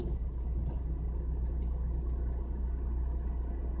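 Chevrolet Celta's engine idling while the car is stopped, a steady low hum heard from inside the cabin, with a few faint ticks.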